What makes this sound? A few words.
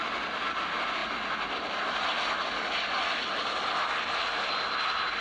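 jet engine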